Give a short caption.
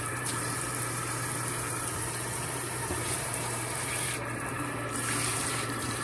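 Kitchen faucet running steadily into a sink, water splashing in the basin, over a constant low hum.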